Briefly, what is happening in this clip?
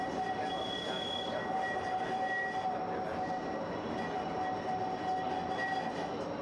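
Inside a Bombardier Flexity 2 light-rail tram running along the track.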